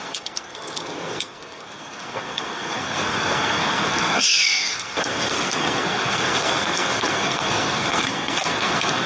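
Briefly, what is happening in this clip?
Water poured from a bottle into a small titanium pot, trickling and sloshing.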